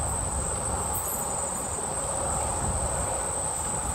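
A steady, high-pitched insect trill, like crickets, running unbroken over faint low background rumble.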